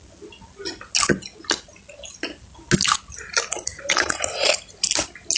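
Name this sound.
chewing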